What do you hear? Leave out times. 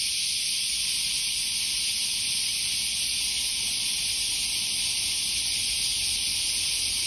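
A loud, steady high hiss that does not change.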